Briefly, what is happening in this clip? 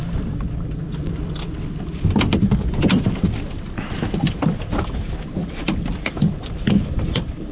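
Gear being handled in a small open boat while a fishing net is hauled in: repeated knocks and thumps against the hull over a low steady hum.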